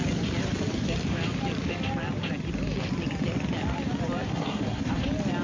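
Small mini bike engines idling steadily close by, a dense low chugging throughout, with people talking faintly over them.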